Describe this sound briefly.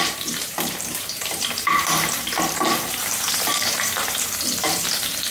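Green chillies and curry leaves frying in hot oil in a non-stick kadai, sizzling and crackling.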